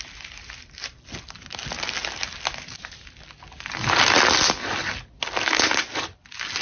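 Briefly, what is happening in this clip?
Fishbowl bead slime being squeezed and pressed by hand.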